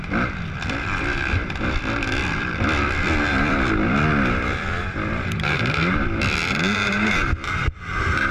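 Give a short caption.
Motocross bike engine heard from a helmet-mounted camera, revving up and down over and over as the rider races, with several brief sharp drops as the throttle closes; other bikes can be heard around it.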